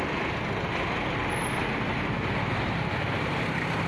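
Diesel engine of a loaded cargo truck running as it moves past close by, a steady low rumble over road traffic noise.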